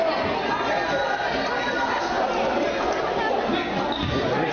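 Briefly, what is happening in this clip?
Voices and chatter echoing in a school gym, with a basketball bouncing on the hardwood floor.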